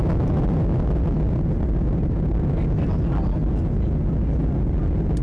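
Loud, steady cabin noise inside a Boeing 737-800 on approach: the rumble of its CFM56 turbofan engines mixed with the rush of air over the wing with its flaps extended, heaviest in the low end.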